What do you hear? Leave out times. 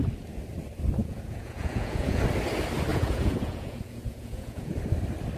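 Small sea waves washing onto a sandy beach.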